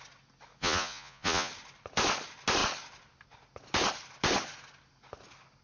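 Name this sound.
gunshot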